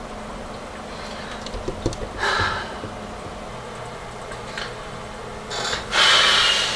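A man's breath sounds over a steady low hum: a short noisy breath about two and a half seconds in, then a long, louder exhale like a sigh near the end.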